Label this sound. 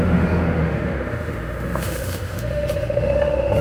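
vehicle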